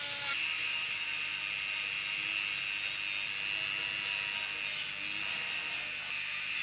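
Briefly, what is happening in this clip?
Handheld rotary tool running with a steady high whine, its spinning polishing and sanding wheels rubbing rust off the steel crank arm and housing of an old pencil sharpener.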